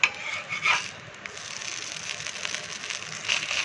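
Pesarattu batter sizzling steadily on a flat griddle (tawa). A metal spatula scrapes and clicks against the pan a few times in the first second, and again near the end as it slides under the dosa.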